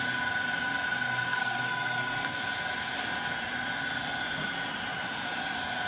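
Steady drone of bakery machinery, a constant high whine over a low hum, with no change in pitch or speed.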